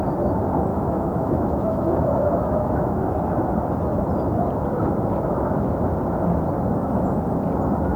Horní Jiřetín, Czech Republic - Distant mine, pervasive sounds, astonishing view
This is one of the most spectacular views in existence. You stand in amongst trees and autumn colours; there are churring tits and woodpeckers. Immediately below is the historic, but run down, Castle Jeziri looking beautiful with yellow stone and dark red tiles, which in turn overlooks the broad North Bohemian plane stretching to green volcanic peaks in the far distance. The plane itself is surreal. The view is dominated by a vast open cast mine where deep pits expose brown coal seams and huge machines squeal and groan as they tear into the earth. Conveyor belt systems roar constantly carrying coal, soil and rocks kilometers across the mines to distant destinations. Elsewhere power stations with smoking, red-banded chimneys dot the landscape and the Unipetrol chemical works at Litvinov with many miles of pipes, cooling towers, storage tanks and flares gleams. The sound is constant, night and day, decade after decade.